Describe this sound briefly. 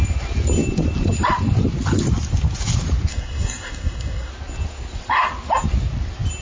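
Dogs playing together.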